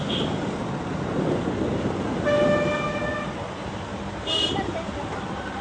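Vehicle horn honking about two seconds in, held for about a second, then a short, higher-pitched horn toot about a second later, over steady road noise from slow-moving cars.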